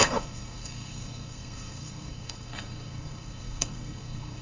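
Handling noise from a laptop mainboard being picked up and worked on by hand: a short rustle right at the start, then three faint clicks about a second apart, over a faint low hum.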